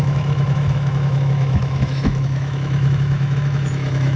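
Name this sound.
motorcycle engine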